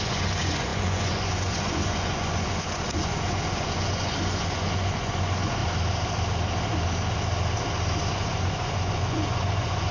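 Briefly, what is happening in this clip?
CSX freight train of open hopper cars rolling steadily past, a constant rumble over a low, steady engine hum.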